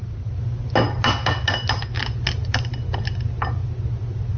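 An egg being tapped against the rim of a drinking glass to crack it: a quick run of sharp clinks about a second in, then a few fainter ticks.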